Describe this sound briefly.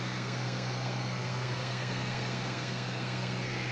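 Cabin noise of a small single-engine propeller plane in flight: the engine and propeller run with a steady, loud drone and a deep hum.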